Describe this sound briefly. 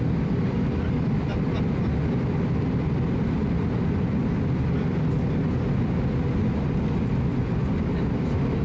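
Airbus A320 cabin noise during landing: a steady engine and airflow rush on final approach.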